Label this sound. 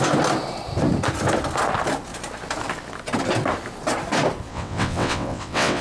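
rocks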